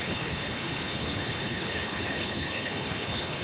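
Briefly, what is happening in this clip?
Freight train rolling past, its steel wheels squealing on the rails: many high squeals shift and overlap over a steady rumble.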